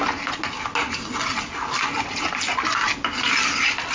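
Metal spoon stirring a thick, wet yoghurt-and-turmeric paste in a small stainless-steel bowl: continuous scraping and squelching, with a couple of sharper clinks of spoon on bowl.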